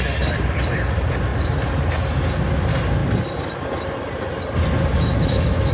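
Amtrak passenger train passing close by, led by GE P42DC Genesis diesel locomotives, with a loud continuous rumble of engines and wheels on the rails. Wind buffets the microphone, and the low rumble eases briefly about halfway through.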